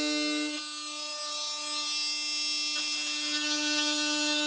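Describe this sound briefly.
Cordless rear-handle circular saw cutting a composite PVC deck board.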